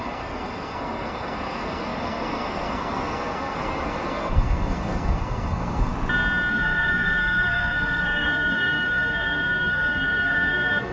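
An electric train grows louder as it approaches, then passes close by about four and a half seconds in with a heavy rumble and a few wheel thumps. From about six and a half seconds in, a steady high multi-note tone sounds over it for nearly five seconds and cuts off abruptly.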